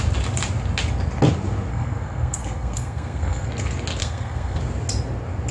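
Jelly beans clicking lightly against a plastic plate as fingers pick through them: a few scattered soft clicks, the loudest about a second in.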